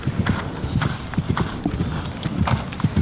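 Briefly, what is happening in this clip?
Event horses galloping on grass, their hoofbeats thudding in a fast, regular rhythm.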